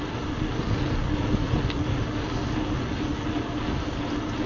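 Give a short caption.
Riding noise from a bicycle heard at a handlebar-mounted camera: a steady low rumble of wind and rolling tyres with a steady hum through it.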